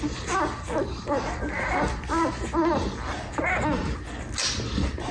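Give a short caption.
One-week-old puppies making faint squeaks and whimpers while they nurse.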